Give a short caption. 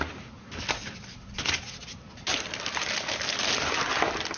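A clear plastic bag wrapped around a computer keyboard crinkling and rustling as the keyboard is handled and lifted out of its cardboard box.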